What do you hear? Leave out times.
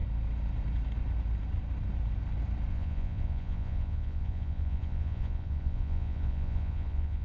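Yamaha V-Star 1100's air-cooled V-twin engine running steadily at cruising speed, heard from the rider's seat along with wind noise on the microphone.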